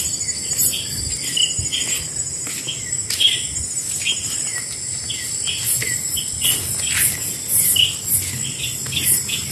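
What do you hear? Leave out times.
Night insects, crickets among them, calling in chorus.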